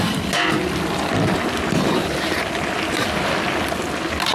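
A few sharp metal clinks of a long ladle and lid against a large aluminium cooking pot as it is uncovered and the vegetable curry stirred, over a steady rushing noise.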